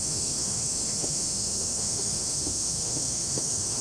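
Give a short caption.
A loud, steady, high-pitched insect chorus, one unbroken hiss that holds the same level throughout.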